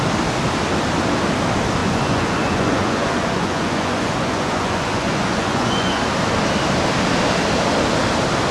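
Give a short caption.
Steady wind rushing over the microphone, an even hiss and rumble with no clear strikes in it.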